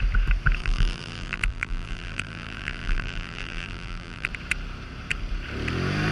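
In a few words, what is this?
ATV engine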